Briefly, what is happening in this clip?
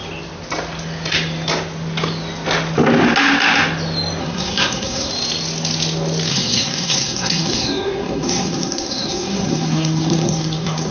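Water sloshing and splashing in a bucket as a car-wash sponge is dunked and wrung out, with scattered drips and small splashes.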